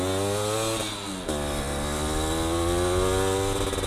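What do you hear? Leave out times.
Yamaha F1ZR's 110cc two-stroke single-cylinder engine under way, its revs climbing and dropping several times as the throttle is opened and closed, with the raspy two-stroke note.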